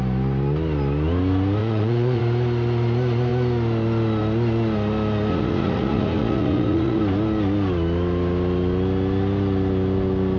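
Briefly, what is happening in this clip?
Yamaha YXZ1000R's three-cylinder engine running under load, its pitch rising and falling with the throttle and dipping sharply a few times.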